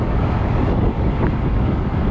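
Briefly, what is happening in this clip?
Wind buffeting the microphone while riding a bike along a road: a steady, loud rush with a low rumble underneath.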